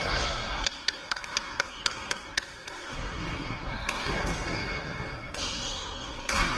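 Badminton hall sounds: a quick run of about ten sharp racket hits on shuttlecocks about a second in, with short high squeaks of court shoes on the floor around them.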